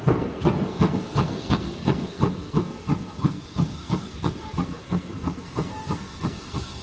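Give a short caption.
Steam locomotive pulling away.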